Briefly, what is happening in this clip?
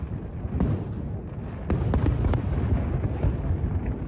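Aerial fireworks shells bursting in an uneven barrage of sharp bangs, some in quick clusters, over a continuous low rumble.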